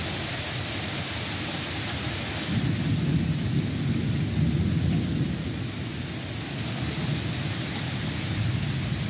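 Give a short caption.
Heavy rain falling in a steady hiss, with thunder rumbling low underneath.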